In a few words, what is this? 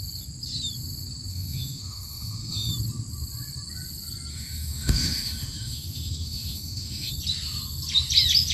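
bird nestlings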